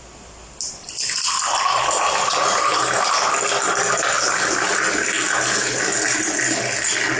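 Tea poured from a silver Moroccan teapot held high into a small glass: a brief click about half a second in, then a steady splashing stream that starts about one and a half seconds in and stops sharply shortly before the end.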